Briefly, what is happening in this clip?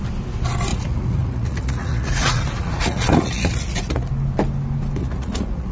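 Flat cardboard sheets being handled and slid over paving tiles: scraping and rustling with a few sharp knocks, over a steady low hum.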